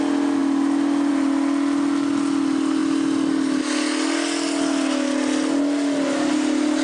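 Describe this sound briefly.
Taylor Made twin-turbo V16 Mack truck engine held at high, nearly steady revs during a burnout, its rear tyres spinning. One strong note wavers only slightly in pitch, under a hiss of tyre and engine noise.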